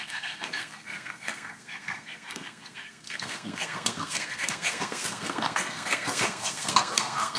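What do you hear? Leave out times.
French bulldog panting hard.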